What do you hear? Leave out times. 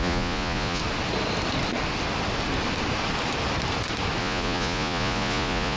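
Firewood burning in a campfire stand: scattered crackles and pops over a steady hiss.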